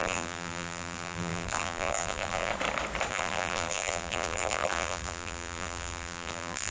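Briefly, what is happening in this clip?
Fingers rummaging through a pile of white chalk sticks, the sticks clicking and clattering against each other in irregular clusters.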